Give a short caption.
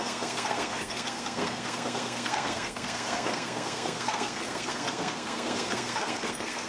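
Automated assembly machinery running: a continuous dense clatter of small parts and mechanisms over a steady electrical hum.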